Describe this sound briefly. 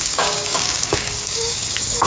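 Water spraying from a garden hose nozzle onto a horse's wet coat, a steady hiss.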